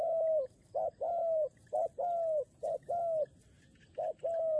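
A spotted dove, the decoy bird, cooing: repeated two-part coos, each a short note then a longer slightly falling one, about once a second with a brief pause after the fourth.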